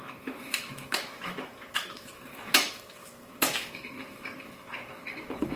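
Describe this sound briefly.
Close-up eating sounds of a person chewing and biting into sauce-glazed, extra-crispy fried chicken: short mouth clicks and crunches at irregular intervals.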